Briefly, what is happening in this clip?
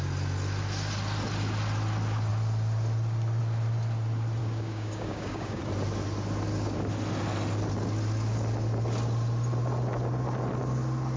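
Tuk tuk's small engine running steadily under way, a continuous low drone heard from inside the open passenger cabin, mixed with road noise.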